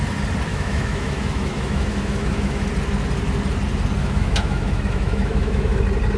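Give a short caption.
2003 Chevrolet Tahoe's V8 engine idling steadily, sounding pretty nice.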